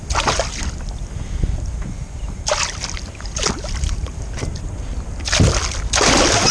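A lingcod thrashing at the surface beside a kayak, splashing in several short bursts, with the loudest and longest splashing near the end. There is a single thump a little before that.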